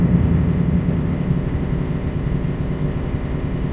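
Heavy diesel truck engine running steadily at low speed in slow traffic, a constant low rumble.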